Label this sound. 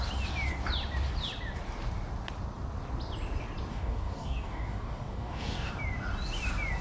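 bird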